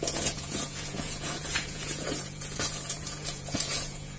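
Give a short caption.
Clear plastic shrink wrap being pulled off a phone box and handled: faint crinkling with scattered sharp crackles.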